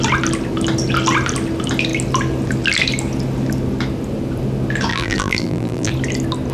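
Steady low hum of room tone with soft, irregular wet-sounding clicks and ticks scattered through it.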